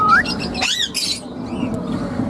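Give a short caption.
Indian ringneck parakeet calling: a string of short chirps, squawks and gliding whistles.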